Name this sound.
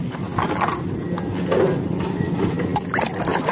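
water splashing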